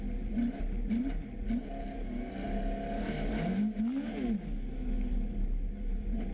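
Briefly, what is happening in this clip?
Rally car engine under hard driving on a loose-surface test track, revving up and dropping back again and again as the driver works the throttle and gears.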